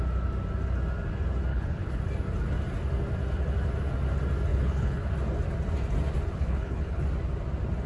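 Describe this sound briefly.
Volvo B7TL double-decker bus under way, heard from inside: a steady low diesel engine drone with road noise and a faint high whine that wavers a little in pitch.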